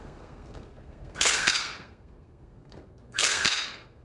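Still cameras firing and advancing film at a posed photo opportunity: two short, sharp click-and-whirr bursts about two seconds apart.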